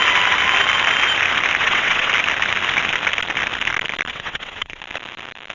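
Marching band holding a high note, which cuts off about a second in, under crowd applause; the applause then carries on alone as a dense, steady clapping.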